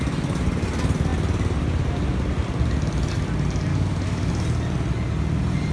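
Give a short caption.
Steady low rumble of city street traffic.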